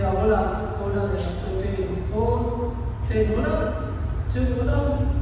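Speech only: a man's voice in short phrases, over a low steady hum.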